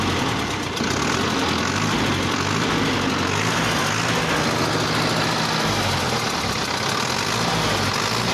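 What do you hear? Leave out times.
Fiat 640 tractor's four-cylinder diesel engine running, its speed rising and falling several times as it is revved. The engine has been freshly rebuilt.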